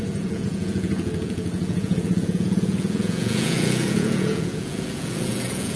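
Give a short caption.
Motor vehicle engine and road noise while driving in street traffic, with motorcycles among it; the engine pitch rises and falls as the vehicle speeds up and slows.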